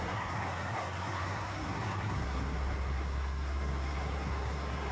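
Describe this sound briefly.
Diesel railcar engines running at a station platform.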